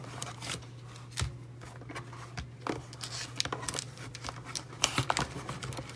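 Trading-card pack wrapper crinkling and tearing as a pack is opened and the cards handled: faint, scattered rustles and clicks.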